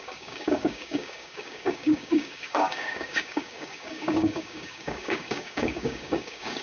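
Scattered light knocks, clicks and scuffs of objects being handled, with one sharp knock about three seconds in.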